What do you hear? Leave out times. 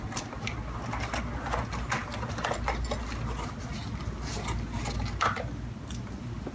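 Cardboard packaging being handled: scattered light scrapes and taps as a box's flaps and inner cardboard are moved about.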